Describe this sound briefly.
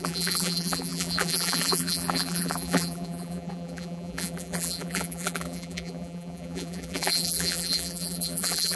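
Cat batting the ball around a plastic circular track toy: the ball rattles and jingles through the track in irregular bursts of clicks.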